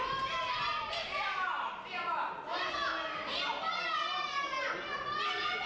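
Ringside voices shouting at the boxers during a bout: several raised, high-pitched voices calling out without pause, overlapping each other.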